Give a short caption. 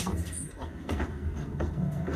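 A 1930s Staley single-speed traction elevator: a steady low hum with a run of sharp clacks and rattles, typical of its doors and gear working.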